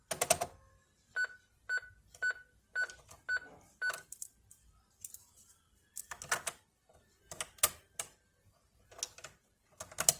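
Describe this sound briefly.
Buttons being pressed on a Panasonic KX-T4311 answering machine, whose microswitches have been cleaned.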